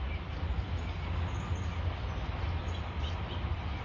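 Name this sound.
bird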